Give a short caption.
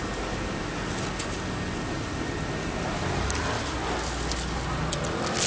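Steady low rumble of passing road traffic.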